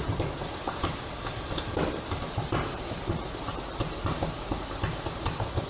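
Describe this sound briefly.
Quench water boiling against a red-hot cast iron anvil sunk in a steel drum.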